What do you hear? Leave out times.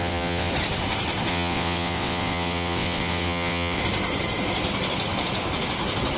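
Darjeeling Himalayan Railway steam toy train running, with a steady rumble and the clatter of its wheels on the rails.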